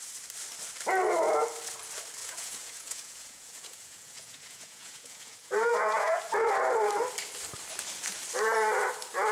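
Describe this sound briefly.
Pack of basset bleu hounds giving tongue as they hunt.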